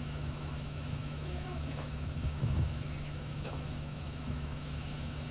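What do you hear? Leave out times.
A steady, high-pitched chorus of cicadas buzzing over a low steady hum.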